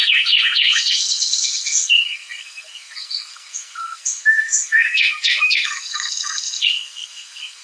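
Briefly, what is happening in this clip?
Songbirds singing.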